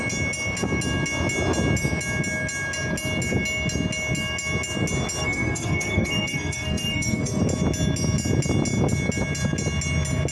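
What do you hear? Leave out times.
Railroad crossing bells ringing steadily while a Metra commuter train passes through the crossing.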